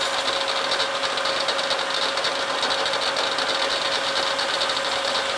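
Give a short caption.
Metal lathe running under a light boring cut, a small high-speed-steel boring bar cutting inside a gear's bore: a steady machine hum with a constant tone and a hiss of cutting.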